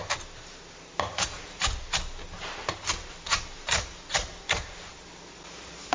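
Chef's knife chopping pickled mustard stems on a cutting board: a steady run of about three chops a second that stops about four and a half seconds in. Two short, louder sounds follow near the end.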